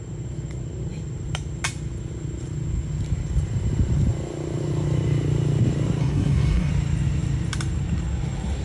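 Low rumble of a distant motor vehicle, swelling about halfway through and fading slightly near the end, with a few sharp brief clicks.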